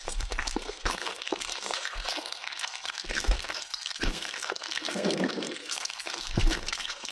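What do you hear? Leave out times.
Kittens licking and chewing a lump of raw beef liver at close range: a dense, continuous crackle of small licking and chewing clicks, with occasional low thumps.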